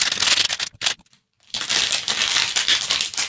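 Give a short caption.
Plastic blind-bag wrapper crinkling and tearing as it is pulled open by hand, in two long stretches of crackling with a short pause between.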